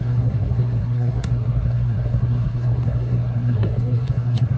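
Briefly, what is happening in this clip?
Steady low droning hum of restaurant ventilation, with a few light clicks from the table.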